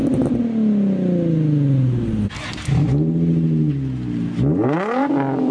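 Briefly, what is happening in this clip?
Infiniti G35 coupe's 3.5-litre VQ V6 being revved through its exhaust.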